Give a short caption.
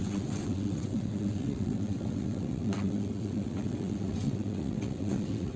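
Large commercial dough mixer with a kneading arm running, a steady mechanical drone and low hum with scattered light clicks and knocks.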